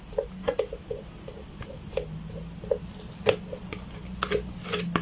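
Epoxy resin dripping from a tipped plastic mixing jug into a silicone mould: faint soft drips about three a second, with a few sharper plastic clicks, most of them near the end, over a low steady hum.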